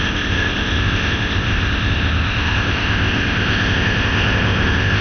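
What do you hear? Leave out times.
Rotax 912 iS Sport four-cylinder engine and propeller of an F6 Hydran amphibious light aircraft in cruise flight, heard from inside the cabin as a steady drone. The low engine note steps slightly up and down in pitch a few times.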